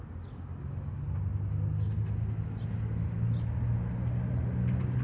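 A motor vehicle's engine running close by: a low, steady hum that grows louder over the first second or so and holds.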